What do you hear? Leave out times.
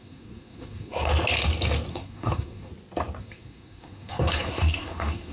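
Soft reformed gym chalk being squeezed and crushed by hand over a metal bowl: bursts of soft crunching and crumbling as the pressed chalk breaks into powder. There are four main bursts.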